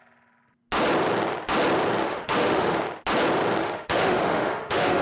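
Semi-automatic AR-style 5.56 NATO rifle firing six shots at an even pace, about one every 0.8 s, starting about a second in. Each crack rings on in a long echo off the concrete walls of an underground indoor range.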